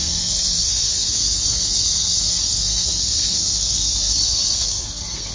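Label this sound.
insects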